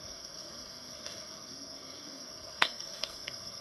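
Insects chirring steadily in a single high-pitched tone. About three seconds in there is one sharp crack, followed by two lighter clicks.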